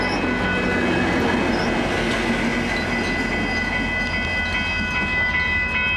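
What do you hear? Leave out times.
GO Transit train of bilevel coaches rolling through a level crossing, wheels clacking over the crossing and rail joints, while the crossing warning bells ring steadily.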